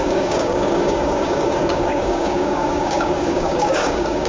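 Vada fritters deep-frying in a wide iron kadai of hot oil: a steady bubbling sizzle, with a few light clicks, the loudest about four seconds in.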